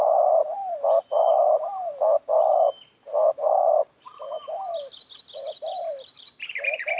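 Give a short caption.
Spotted doves cooing: repeated short coo phrases with brief pauses. Thin high chirps from small birds run through it.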